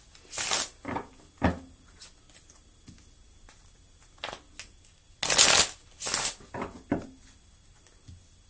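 A deck of oracle cards shuffled by hand in short bursts: two near the start and two more a little past halfway, with light card clicks and taps in between.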